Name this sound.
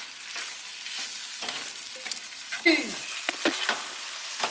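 frying pan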